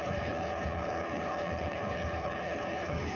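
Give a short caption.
A machine's steady electric buzz at one fixed pitch, starting and cutting off abruptly.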